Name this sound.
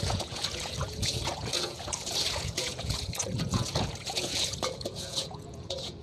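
water splashing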